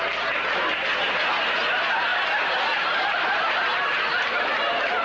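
Studio audience laughing without a break, a dense crowd laugh that holds at an even level.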